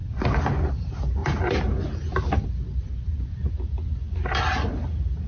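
Hands handling and turning a vintage Coach leather handbag: the leather rubs and rustles, with a couple of sharp clicks and knocks about one and a half seconds in and another rustle near the end.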